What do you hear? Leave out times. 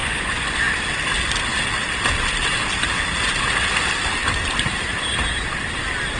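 River rapids rushing steadily past a kayak's hull, a faint, even wash of whitewater.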